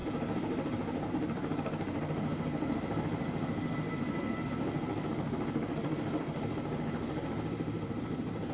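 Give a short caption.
Kamov Ka-32A11BC helicopter hovering low, its coaxial rotors and turboshaft engines running steadily with a high whine over the rotor noise.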